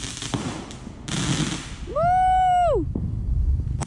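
Consumer fireworks going off: hissing launches and sharp pops, with a loud, steady, high whistling tone lasting about a second near the middle.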